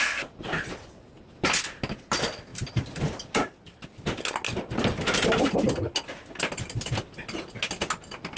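Irregular knocks, scrapes and clatter of hand demolition work on a bathroom, with debris such as broken tile striking hard surfaces, busiest about five to six seconds in.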